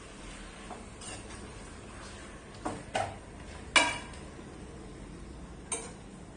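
Chicken being stirred into frying onions in an aluminium pressure cooker: a steady low sizzle, with the stirring utensil scraping and knocking against the pot about five times, loudest about three and a half seconds in.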